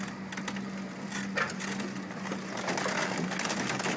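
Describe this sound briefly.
A heavy tracked machine's steel crawler track rolling over a sedan and crushing it: many sharp cracks and crunches of the car body and glass giving way, over the steady hum of the machine's diesel engine.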